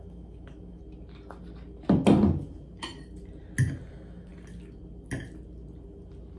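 Tableware handled during a meal: a louder knock about one and a half seconds in, then a few lighter clinks of a metal fork against a plate as food is scooped up.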